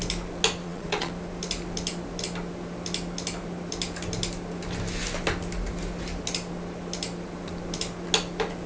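Irregular clicks of a computer mouse and keyboard, about two a second, over a faint steady hum.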